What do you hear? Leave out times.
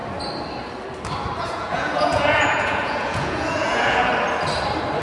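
A basketball bouncing on a hardwood gym court, with indistinct voices of players and spectators echoing in the large gym.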